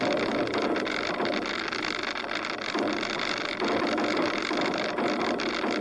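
Wind rushing over the microphone of a camera on the roof rack of a moving 4WD, mixed with the vehicle's running noise, swelling every second or so.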